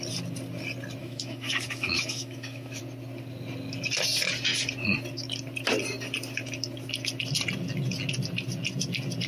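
A cat licking a soft lickable treat from a squeeze tube: small wet licking clicks, coming quicker, several a second, over the last few seconds. A brief louder rustle and a single sharp tap about halfway through.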